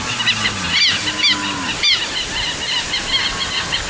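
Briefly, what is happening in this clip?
Wild birds calling outdoors in two loud bouts of rapid, repeated high notes. Softer, lower calls come and go in between.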